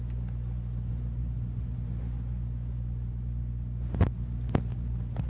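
A steady low hum, with three sharp clicks between about four and five and a half seconds in.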